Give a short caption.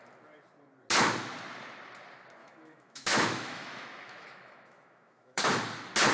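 Rifle shots fired one at a time.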